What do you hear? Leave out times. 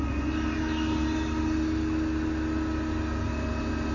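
Crane engine running steadily with a low hum while hoisting a load, with a few brief knocks.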